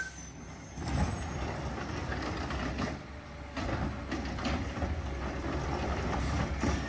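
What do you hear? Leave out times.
Peterbilt 520 garbage truck with a McNeilus ZR side-loader body, its diesel engine running and revving up and down, with two sharp air brake hisses.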